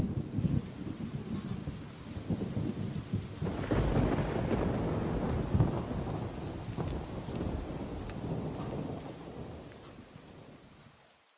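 Thunderstorm: thunder rumbling over steady rain, with one long roll at the start and a second swelling about three and a half seconds in, then the whole fades out near the end.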